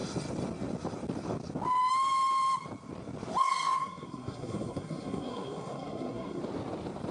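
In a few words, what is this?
steam whistle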